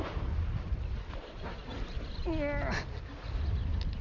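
Wind buffeting the microphone, with one short drawn-out vocal call about two and a half seconds in that falls in pitch at its end.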